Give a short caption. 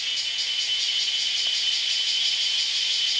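A dense chorus of insects.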